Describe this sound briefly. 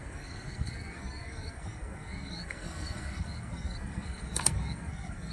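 Outdoor ambience: a steady chorus of short, rising chirps repeating over a low rumble.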